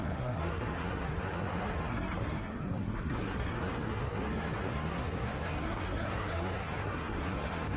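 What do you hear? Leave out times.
Racing kart engine running hard, heard from on board the kart along with the rush of air and tyre noise.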